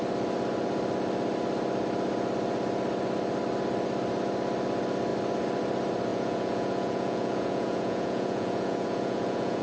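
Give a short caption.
Steady drone of a running machine: an even, unchanging hum with a hiss above it.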